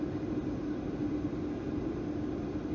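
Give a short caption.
Boeing 737-800 cabin noise on descent toward landing, heard inside the cabin beside the wing-mounted CFM56 engine: a steady rush of airflow with an even droning hum from the engines.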